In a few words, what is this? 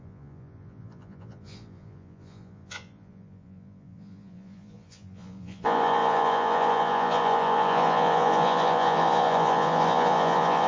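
drill press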